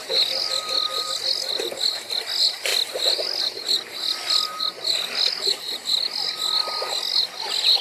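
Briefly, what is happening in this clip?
Dawn bushveld ambience: a steady, evenly pulsing insect chorus.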